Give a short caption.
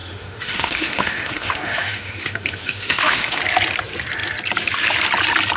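Hands crumbling chunks of red dirt in a basin of water and squeezing the wet mud: irregular splashing and sloshing, with many small clicks as the clumps break apart.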